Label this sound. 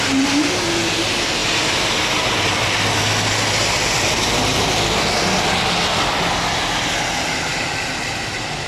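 rain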